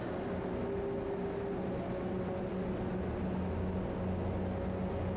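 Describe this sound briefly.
A PATCO subway train, a car of the original fleet, standing at the platform with its doors open. Its onboard equipment makes a steady, loud hum of several held tones over a noisy rumble.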